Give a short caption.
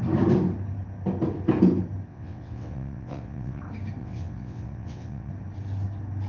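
Kitchen handling clatter: a glass spice jar and its lid knocked and handled.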